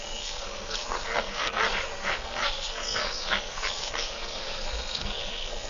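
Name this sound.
bird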